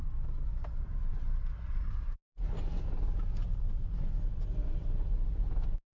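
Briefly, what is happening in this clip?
Van driving slowly over a rough dirt track, heard from inside the cab as a steady low rumble; after a few abrupt cuts, several sharp knocks and clatter as the van is got out of and a metal bike stand is handled.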